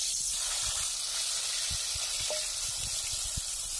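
Hot oil sizzling with light crackling pops as whole peeled potatoes are added and fry.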